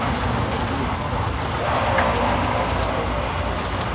a worker forgot to shut down the water flow a few stories up on a scaffolding. water dribbling down the structure, splashing on tools, buckets, trash and flooding the ground. at one point storekeeper suddenly opens the blind of his booth.
Poznan, Poland, 17 June 2014